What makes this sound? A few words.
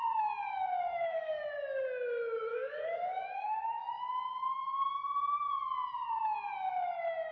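siren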